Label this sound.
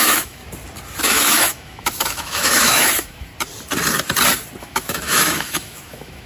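snow shovel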